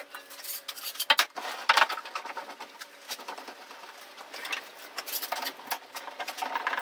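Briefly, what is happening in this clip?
Pine panels and rails being handled and pushed together during a glued assembly, with irregular wooden knocks, scrapes and rubbing.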